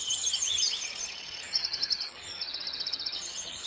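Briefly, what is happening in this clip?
Several songbirds singing at once: a dense chorus of short, high, rapid trills and phrases overlapping one another without pause.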